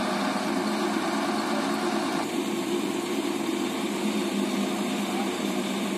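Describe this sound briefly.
Crane truck's diesel engine running steadily at idle, a continuous drone whose tone shifts abruptly a few times.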